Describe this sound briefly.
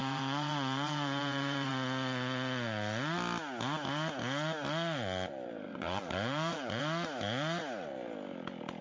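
Two-stroke chainsaw with a square hand-filed chain cutting a face notch into a tree trunk, its engine pitch wavering up and down under load.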